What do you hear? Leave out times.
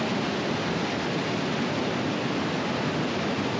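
Whitewater of the Nisqually River rushing over rocks under a log footbridge, a steady loud rush.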